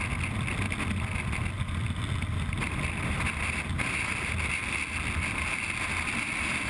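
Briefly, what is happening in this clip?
Freefall wind rushing over a helmet-mounted camera's microphone: a loud, steady roar with a low rumble and a hiss that swells and fades as the body position changes.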